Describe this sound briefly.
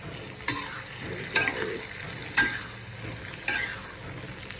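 Metal spatula scraping and knocking against a wok, about ten irregular strokes, as chopped tomatoes, shallots and garlic are stir-fried over a steady sizzle.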